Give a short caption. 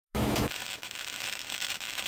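Hobart Handler 120 MIG welder running flux-core wire, the arc crackling and sizzling steadily on steel in several runs.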